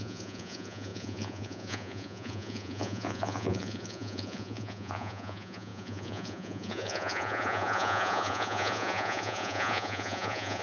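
A pot of rice simmering in its cooking water, faint bubbling that gets louder from about six and a half seconds in as the lid comes off; the rice is at the stage of absorbing the water. One knock about three and a half seconds in.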